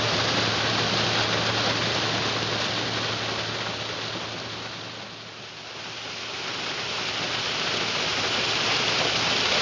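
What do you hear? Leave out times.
Claas Tucano 440 combine harvester running with its Geringhoff maize header pulling in corn stalks: a dense rushing noise of stalks and header over a low steady engine hum. The level dips briefly a few times and comes back.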